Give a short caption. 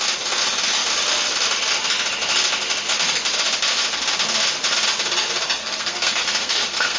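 Longitudinal seam welding machine running a weld.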